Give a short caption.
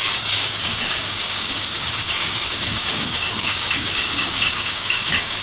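Gas stove burner flame hissing steadily, with a few light clicks of metal tongs.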